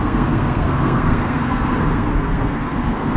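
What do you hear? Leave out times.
Steady low rumble of outdoor background noise.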